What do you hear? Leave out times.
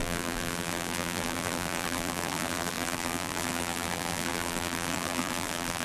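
Shallow river rushing over and between boulders, a steady rush of water.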